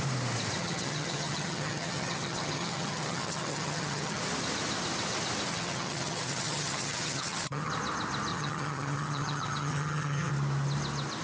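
A steady low engine-like hum, which swells louder for about a second and a half near the two-thirds mark. Short bursts of rapid high chirps repeat over it, changing character after a sudden break about seven and a half seconds in.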